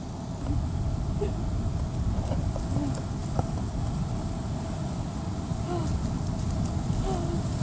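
Waves washing up the beach and wind on the microphone, a steady low rumble that grows louder about half a second in, with faint voices now and then.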